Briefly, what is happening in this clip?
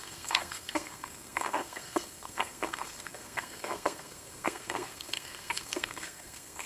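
Newborn chocolate Labrador puppies suckling at their mother's teats.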